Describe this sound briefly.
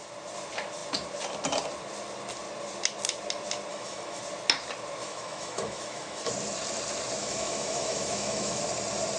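Milling machine running with a countersink cutter cutting into a drilled hole in a steel vice jaw: a steady machine hum, with a high cutting hiss that comes and goes. A few sharp clicks come through.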